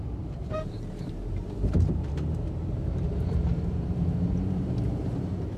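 Camper van running on the road, a steady low rumble. A short beep sounds just under a second in, and a sharp thump about two seconds in.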